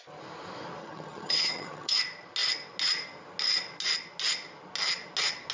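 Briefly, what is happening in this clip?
Hacksaw cutting aluminium extrusion in a plastic miter box with fast strokes.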